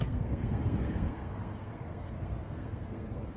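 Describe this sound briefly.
Wind rumbling on the microphone of a camera carried on a moving bicycle, a steady low rush with a few short clicks.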